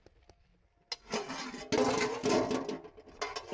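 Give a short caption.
Metal spoon clattering and scraping against an aluminium cooking pot, with sharp knocks and some ringing.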